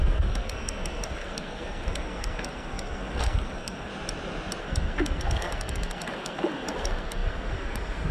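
Spinning reel's drag clicking in irregular runs of ticks, quickening around five and a half seconds in, as a hooked carp pulls line off the spool. Water splashing and lapping, with wind buffeting the microphone at the start.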